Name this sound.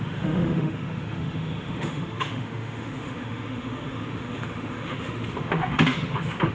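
backhoe loader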